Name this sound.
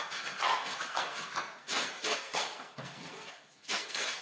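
squeegee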